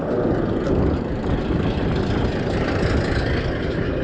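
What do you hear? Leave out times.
A B&M wing coaster train climbing its chain lift hill, with a steady mechanical rumble and light clicking.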